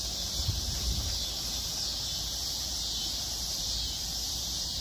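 Steady, high-pitched chorus of insects droning without a break. A soft low thump is heard just under a second in.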